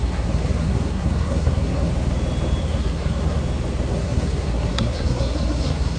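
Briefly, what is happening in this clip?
Small river ferry's motor running steadily, a low even drone as it pushes the loaded ferry across.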